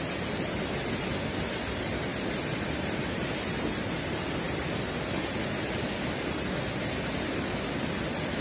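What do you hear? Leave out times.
Steady, even rush of flowing river water.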